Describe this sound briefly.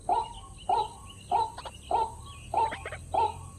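White-breasted waterhen calling.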